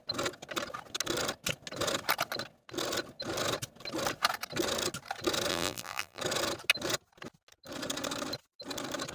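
Electric home sewing machine stitching a seam in short spurts, stopping and starting again several times.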